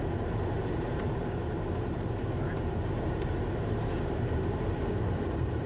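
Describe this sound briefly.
Steady, loud noise inside the cab of a Ford F-250 Super Duty, from the truck running with its 6.7 diesel.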